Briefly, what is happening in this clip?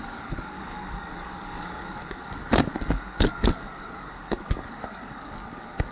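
Rental go-kart heard from on board at racing speed: the motor's whine rising and falling with speed through the corners.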